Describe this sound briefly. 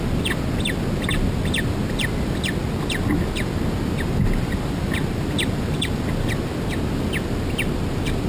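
Secretary bird chick peeping while being fed.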